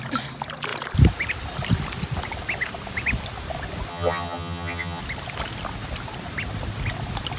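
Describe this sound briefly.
Domestic ducklings peeping faintly while they swim and dabble in shallow creek water.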